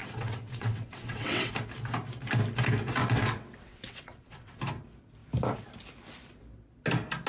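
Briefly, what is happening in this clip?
Screwdriver backing out motherboard screws from a desktop PC's steel chassis.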